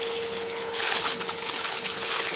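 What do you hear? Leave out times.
Upright vacuum cleaner running with a steady motor whine, broken by repeated bursts of rattling and crackling as it sucks up confetti from a rug.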